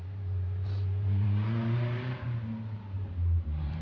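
A motor vehicle's engine running nearby and speeding up, its sound swelling to a peak about two seconds in with a rising engine note, then easing off, over a steady low hum.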